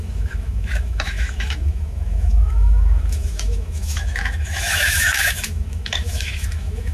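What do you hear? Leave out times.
Nylon paracord being pulled through and tightened into cobra knots by hand.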